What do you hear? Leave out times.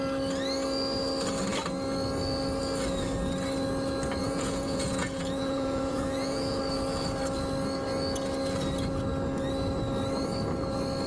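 A 2021 Takeuchi TB240 compact excavator running a RUT MFG 42-inch Brush Eliminator hydraulic mulcher head on 16 gpm auxiliary flow. There is a steady machine drone, and over it a high whine that dips in pitch several times and recovers.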